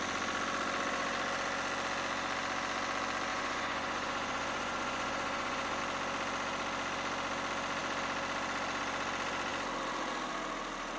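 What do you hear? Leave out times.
Lister ST3 air-cooled three-cylinder diesel engine running its generator at a steady speed, a test run of its newly plumbed fuel system.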